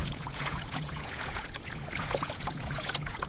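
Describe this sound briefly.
Water lapping and splashing against the hull of a small wooden sailing dinghy under way in light wind, with scattered small knocks and creaks.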